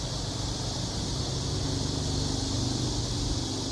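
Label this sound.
cicadas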